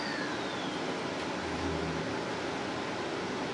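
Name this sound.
electric train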